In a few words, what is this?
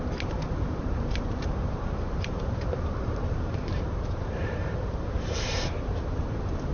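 scissors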